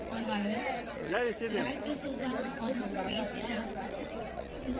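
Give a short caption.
Chatter of many people talking at once around tables, with overlapping voices and no single voice standing out.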